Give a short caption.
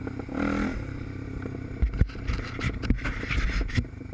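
Off-road motorcycle engine running under load across rough ground, its pitch rising several times as it revs and accelerates, with the clatter and rattle of the bike over bumps.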